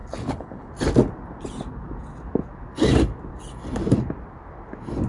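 SCX24 micro RC crawler scraping and clattering over popsicle-stick ramps and foam rocks in short, irregular bursts, about six in all.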